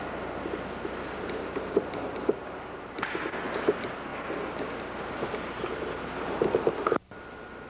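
Steady background noise of a large church interior, with scattered light knocks and clicks. Near the end the sound cuts out abruptly for a moment and comes back quieter, as at a recording cut.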